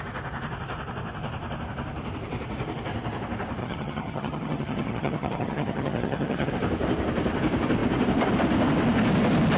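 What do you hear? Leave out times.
Southern Railway Schools class 4-4-0 steam locomotive No. 925 approaching under steam with its train.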